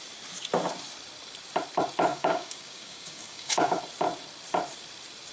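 Irregular light knocks and clicks, about nine, from gun parts and cleaning tools being handled and set down on a workbench.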